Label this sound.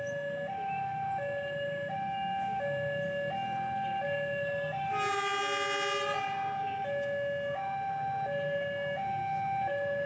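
level crossing alarm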